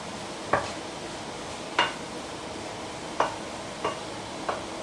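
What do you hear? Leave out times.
A wooden spatula stirring a stew in a pan, knocking against the pan in about ten irregular clacks over a steady hiss.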